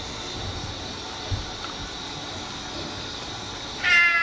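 Water running steadily during a cat's bath in a grooming tub; about four seconds in, the wet Maine Coon cat lets out a loud, long meow that falls in pitch.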